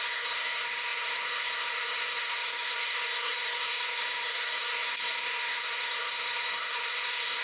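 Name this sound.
lathe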